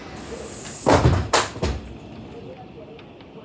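A door being shut: a hiss builds for about a second, then a loud knock and a second knock half a second later. The background outdoor noise drops once it is closed.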